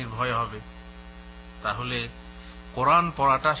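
Steady electrical mains hum on the recording, under a man's voice speaking in short phrases into a microphone.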